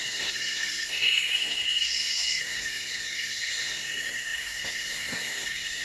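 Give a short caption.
Tropical forest ambience.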